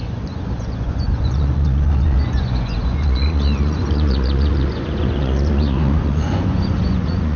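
Small birds chirping in short high calls and quick trills throughout, over a low steady rumble.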